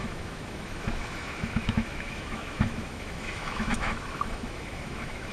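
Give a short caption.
Steady water and wind noise of a boat on the water.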